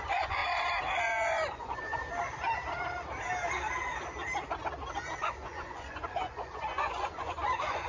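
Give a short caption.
A large flock of chickens clucking and chattering without a break.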